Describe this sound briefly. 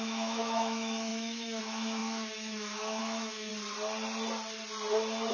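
Electric polisher with a polishing pad running steadily against a car's colour-sanded clear coat, buffing it back to a shine; its motor hum wavers slightly as the pad is worked across the paint.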